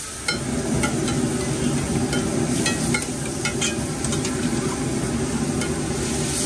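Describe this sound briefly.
Egg gravy frying in butter, sizzling steadily as it is stirred, with frequent sharp taps and scrapes of a spatula on the pan.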